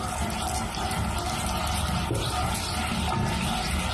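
A wooden spoon stirring sugar into thin rose-water syrup in a pot, over a steady hiss, with two sharp knocks of the spoon against the pot, a little after two seconds and again about a second later. The sugar is being stirred to dissolve it.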